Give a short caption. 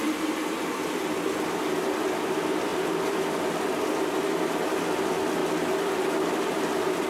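Water spraying from shower heads and splattering onto hard surfaces and a metal bowl: a dense, steady hiss like heavy rain, with a few steady low tones held beneath it.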